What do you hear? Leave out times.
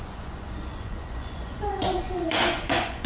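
Hammer driving a nail into the wood of a birdhouse kit.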